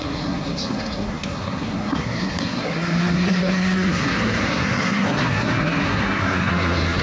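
Road traffic: a steady engine hum that shifts pitch, with tyre noise swelling about halfway through and a lower hum joining near the end. Small birds chirp over it.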